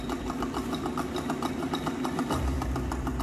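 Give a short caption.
Large barrel drums beaten in a fast, steady rhythm.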